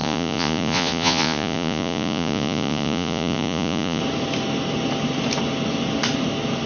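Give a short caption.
Crisp fried prawn crackers being pushed and dropped into a plastic jar, giving scattered light clicks and crackles over a steady background hum.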